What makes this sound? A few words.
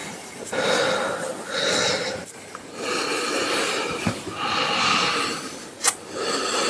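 breathing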